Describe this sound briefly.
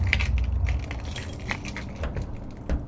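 Keys jangling and clicking against a front-door deadbolt lock as the door is unlocked, in a run of short metallic rattles and clicks.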